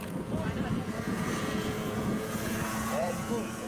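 BMW M2 (F87) safety car's 3.0-litre turbocharged inline-six idling at the tailpipes with a steady low hum, with people talking in the background.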